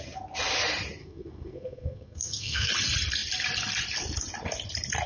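Water pouring from a bowl into a steel mixer-grinder jar, a steady rush from about two and a half seconds in, with a shorter rush of water about half a second in. This is fresh water going in to wash homemade butter again.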